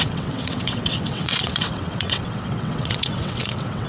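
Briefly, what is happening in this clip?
Scattered light clicks and scratches over a steady low hum.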